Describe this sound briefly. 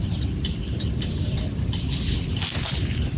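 Insects chirping steadily: a continuous high buzz with an evenly repeating pulsed chirp beneath it, over a low rumble. A few brief sharp clicks stand out.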